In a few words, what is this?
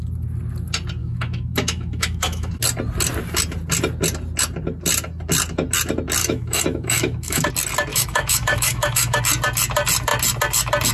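ratchet wrench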